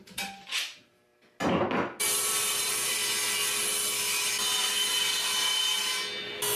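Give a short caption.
A few knocks and clicks of bar clamps being worked.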